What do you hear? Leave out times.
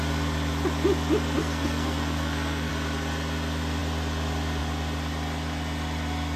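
Kubota BX2380 compact tractor's three-cylinder diesel engine running steadily while driving a front-mounted snowblower through wet snow.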